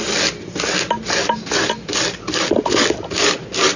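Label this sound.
paper scraping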